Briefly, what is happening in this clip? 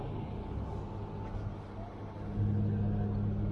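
City street traffic heard from a moving e-bike.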